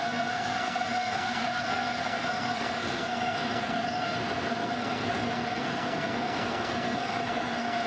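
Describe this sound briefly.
Railroad tank cars of a freight train rolling past at steady speed: a continuous noise of steel wheels on rail with a steady ringing tone held over it.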